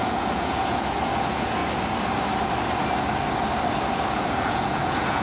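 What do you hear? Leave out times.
Los Angeles Metro C Line light-rail car heard from inside while running at speed.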